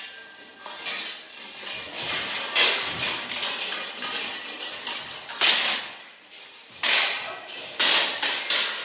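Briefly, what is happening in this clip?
Swords clanging against round metal shields in kalaripayattu sword-and-shield sparring: quick, irregular clusters of metallic strikes, each clash ringing briefly, with short pauses between exchanges.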